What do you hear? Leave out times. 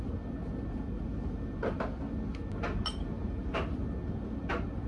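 Scattered clinks and taps of a knife and spoon against a ceramic bowl and a glass jar as banana slices and oats go in.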